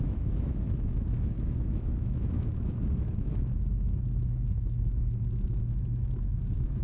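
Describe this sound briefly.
Honda ADV160 scooter's single-cylinder engine running steadily on the move, mixed with wind and road rumble. The engine note shifts slightly now and then as the speed changes.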